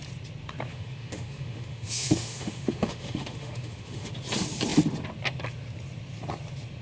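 Comic books and a cardboard shipping box being handled: rustling paper and cardboard with soft knocks, including two louder bursts of rustling about two and four and a half seconds in, over a steady low hum.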